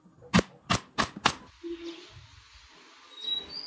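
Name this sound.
nail gun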